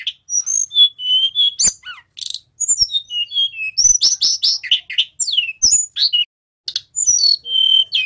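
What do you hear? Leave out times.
Male hill blue flycatcher (tledekan gunung) singing almost without pause: a rapid, varied run of high whistled phrases, trills and glides, with sharp clicks mixed in.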